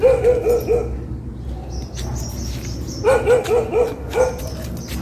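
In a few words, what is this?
dog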